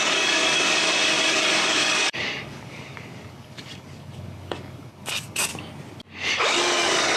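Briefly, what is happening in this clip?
Cordless drill with a twist bit boring holes through steel.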